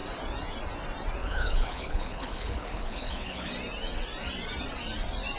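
Many birds calling at once, short chirps and rising whistles overlapping, over a steady low rumble that swells sharply near the end.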